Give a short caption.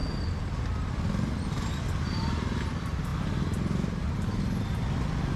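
Busy street ambience: a steady rumble of road traffic with faint voices mixed in, and a few brief faint high tones.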